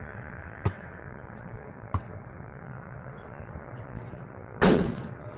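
A basketball bouncing on hard ground, two single sharp smacks more than a second apart, then a louder, noisier thump about four and a half seconds in as the shot hits the hoop, with one more bounce just after.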